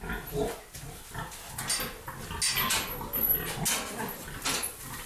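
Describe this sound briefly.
An agitated sow grunting over and over, upset at her piglets being taken away, with short rattles and clanks of a metal gate panel.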